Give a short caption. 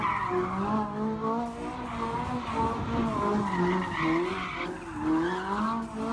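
Ferrari engine revving up and down in repeated sweeps as the car spins donuts, with its rear tyres skidding and squealing on the tarmac.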